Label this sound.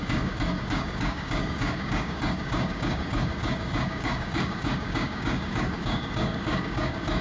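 hydraulic breaker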